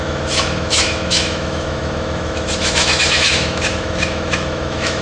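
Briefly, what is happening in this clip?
Small wooden pieces being hand-sanded and rubbed: scattered short strokes.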